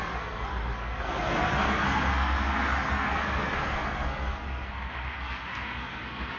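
Road traffic passing: a steady rumble and hiss that swells about a second in and again near the end.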